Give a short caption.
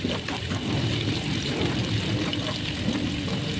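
Shallots and garlic sizzling as they are sautéed in hot oil in a pan.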